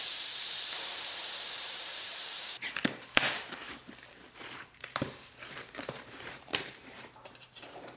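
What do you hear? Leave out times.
Air hissing out of a bicycle tyre valve in a series of short, loud bursts as the tyre is let down. Quieter handling and rubbing sounds follow.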